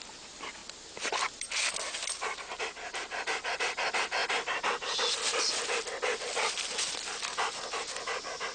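Weimaraner panting rapidly, about four breaths a second, after running down an armadillo. A few sharp crackles about one and a half seconds in are the loudest sounds.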